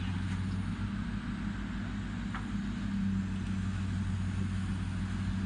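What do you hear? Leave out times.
Heavy diesel engine of a demolition excavator running steadily, a low drone with a few faint clicks.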